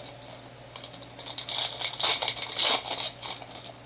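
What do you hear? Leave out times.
Foil wrapper of a Bowman Chrome trading-card pack being torn open and crinkled, in a series of short, faint rustles.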